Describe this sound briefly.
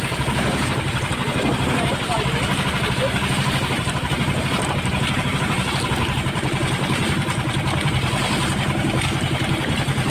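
Outrigger boat's engine running steadily under way.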